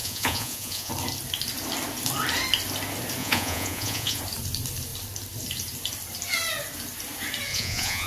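Chopped ginger, garlic and green chillies frying in hot oil in a nonstick kadai: a low, steady sizzle, with a metal spoon stirring and clicking against the pan. A few short gliding pitched calls sound in the background, near the middle and near the end.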